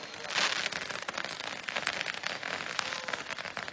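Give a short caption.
Aerial fireworks crackling and popping overhead: a rapid, irregular string of sharp pops.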